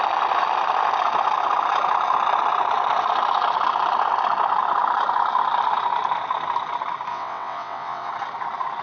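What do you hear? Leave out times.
DCC sound decoder in a Bachmann OO gauge Class 37 model playing a Class 37 diesel engine sound through the model's small built-in speaker, thin with almost no bass.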